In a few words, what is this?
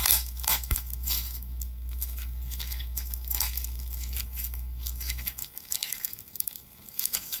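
slime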